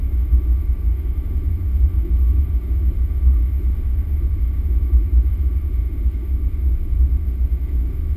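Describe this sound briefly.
Steady low rumble of a car driving at an even speed: engine and road noise heard from inside the cabin, with no gear changes or revving.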